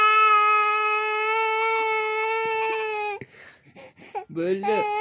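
Toddler crying: one long, steady, high wail lasting about three and a half seconds, a few catching breaths, then a second wail about four and a half seconds in that breaks up into short sobs.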